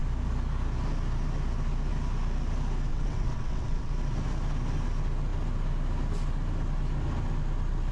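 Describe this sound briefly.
Mercedes-Benz Actros SLT heavy-haul truck's diesel engine running steadily, heard from inside the cab, with a few light irregular clicks.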